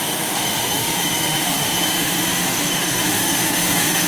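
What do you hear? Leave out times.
Aircraft turbine engine running steadily on the apron.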